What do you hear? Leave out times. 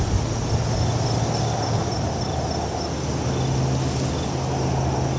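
Insects chirping in a fast, steady pulsed trill, over a soft hiss of breeze through dry grass, with a low steady hum underneath.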